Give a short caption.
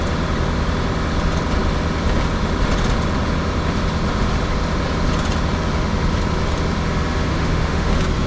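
Steady engine and road noise of a moving vehicle heard from inside its cab: a continuous low hum with a few faint ticks.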